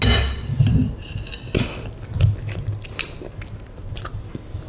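A metal spoon strikes a ceramic bowl with a sharp clink just after the start, the bowl ringing briefly. A few small spoon clicks and scrapes follow, along with soft chewing of rice.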